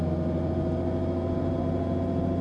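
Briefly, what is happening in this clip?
Honda CB650R's inline-four engine through its stock exhaust, pulling steadily under load with its note climbing slowly.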